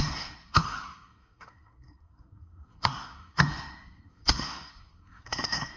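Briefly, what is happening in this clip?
Lump hammer striking a metal pipe held on a clutch thrust bearing's carrier: sharp, ringing metallic blows in groups of two to four with short pauses between, driving the seized bearing off the carrier.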